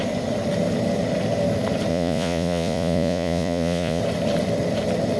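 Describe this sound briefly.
Risotto simmering in a stainless steel pan on a tabletop burner as it is stirred with a wooden spoon: a steady low rushing noise with faint scattered ticks.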